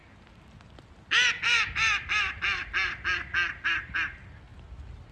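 Female mallard giving her decrescendo call: a run of about ten loud quacks, roughly three a second, starting loudest and fading slightly lower as the series goes on.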